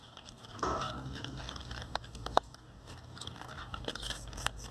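Pinscher puppies crunching dry kibble and pushing it around a plastic bowl: a stream of irregular small crunches, clicks and scrapes.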